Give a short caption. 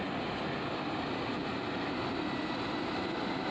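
Express train of LHB passenger coaches running past at speed.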